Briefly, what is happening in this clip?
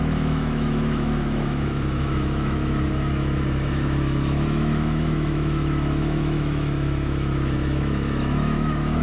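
CFMOTO ATV engine running steadily under load on a dirt track.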